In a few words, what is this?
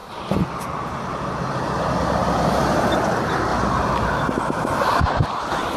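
road traffic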